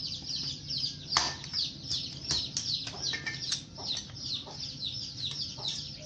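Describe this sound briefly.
Sharp clicks and knocks of pieces of banana stem and thin bamboo skewers being handled and pressed together, a dozen or so scattered through, over a constant rapid high-pitched chirping.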